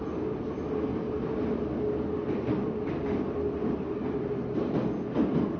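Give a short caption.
Metro train running at speed in a tunnel, heard from inside the passenger car: a steady rumbling roar of wheels and motors.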